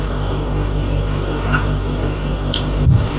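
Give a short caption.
A man tastes beer from a glass.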